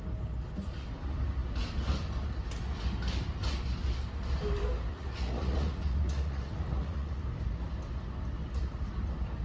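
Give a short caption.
Inside an NJ Transit Multilevel passenger coach at speed: a steady low rumble of the wheels on the rails.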